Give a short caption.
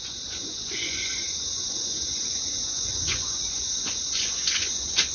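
Steady, high-pitched chorus of insects.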